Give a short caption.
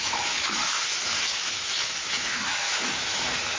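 Boiled tapioca and crushed coconut cooking in a metal kadai, with a soft steady sizzling hiss as it is stirred and a few faint scrapes of the spoon against the pan.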